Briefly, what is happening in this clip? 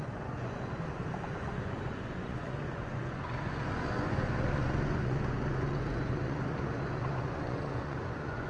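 Street traffic of motorbikes and cars running past.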